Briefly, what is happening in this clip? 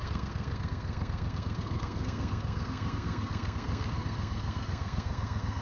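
Mud motor's air-cooled engine running steadily on a small boat, with a fast, even exhaust pulse.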